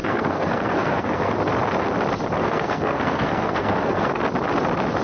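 Steady wind blowing across the microphone over open water, with a low hum underneath.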